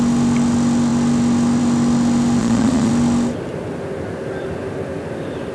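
Outdoor air-conditioning unit's fan running: a loud, steady hum with a low tone and hiss. About three seconds in it drops away to a quieter, steady outdoor background hum.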